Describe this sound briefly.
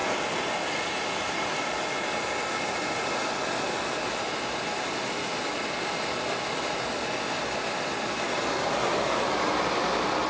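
Homemade naturally aspirated gas burner, made of 1-inch pipe with a flare and a 0.047-inch gas nozzle, burning steadily with a loud, even rushing noise of gas and flame.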